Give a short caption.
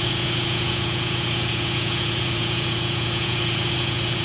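Air rushing through the valve of a 20.8R38 tractor inner tube: a steady, unbroken hiss with a constant low hum under it.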